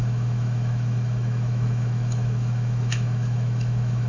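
Steady low hum throughout, with two faint snips of hair-cutting scissors a little past two and three seconds in.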